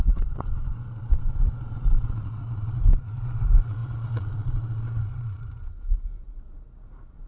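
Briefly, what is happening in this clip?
Snowmobile engine running at a steady speed, with occasional knocks and rattles.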